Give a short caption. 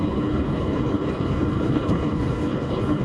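Airbus A319 jet engines at climb power, heard inside the cabin from a window seat by the engine: a steady, loud roar with several steady whining tones over it.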